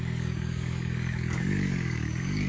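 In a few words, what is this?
car engine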